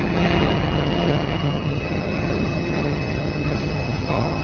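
New York City Subway G train at the platform, its wheels squealing in a steady high tone over a low rumble.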